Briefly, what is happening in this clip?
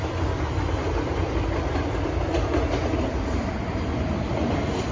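Freight train cars rolling past on the rails, a steady rumble of wheels on track.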